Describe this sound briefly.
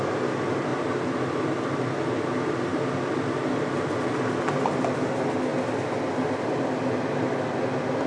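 Steady whirring hum of a fan running.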